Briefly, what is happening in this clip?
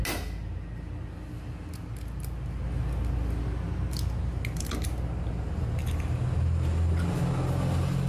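Eggs being cracked and their shells pulled apart over a plastic jug.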